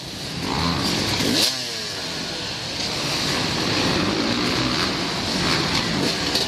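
Dirt bike engine heard from a camera on the rider, running hard with the revs rising and falling; it revs up sharply about two seconds in.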